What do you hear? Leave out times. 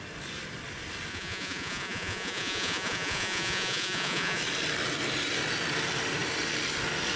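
RC drift cars sliding on asphalt.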